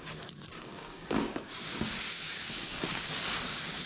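Handbags and clothes being handled in a plastic tub: rustling and small clicks, with a thump about one and a half seconds in, followed by a steady hiss.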